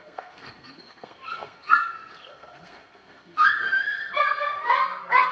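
A canine whining and yelping in short, high-pitched calls: a few scattered calls at first, then a rapid run of them from about three seconds in.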